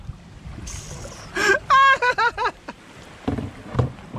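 Low rumbling of wind and handling noise on the microphone, with a brief vocal exclamation about one and a half seconds in.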